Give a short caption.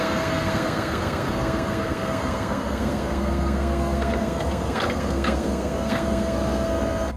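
Komatsu PC78US mini excavator running and working, its engine and hydraulics making a steady whine over a dense rumble as the arm swings and lifts the bucket.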